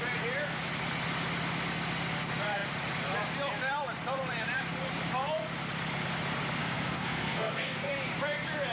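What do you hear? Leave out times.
Dune buggy's 1500-series aluminium engine running steadily at a constant speed, which its builder claims is burning hydrogen gas made from water in a water fuel cell. Indistinct voices talk over it at intervals.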